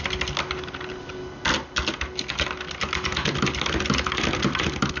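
Fast typing on an AULA F2088 (Fireshock V5) mechanical keyboard with clicky blue switches: a quick, uneven run of sharp key clicks and clacks, with one louder clack about one and a half seconds in. The typing stops just before the end.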